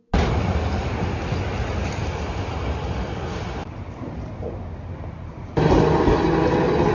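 City street noise with traffic running by, cutting in suddenly just after the start. It changes abruptly twice: it goes duller about halfway through, then louder and fuller about two seconds later.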